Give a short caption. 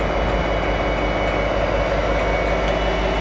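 Diesel-electric locomotive, a British Rail Class 57 with an EMD 645 two-stroke V12 engine, running steadily with a low rumble and a constant high whine over it.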